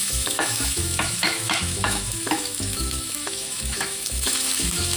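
Minced ginger sizzling in hot cooking oil in a wok, with frequent sharp crackles from the spitting oil. The aromatics are frying until fragrant, before the rest goes in.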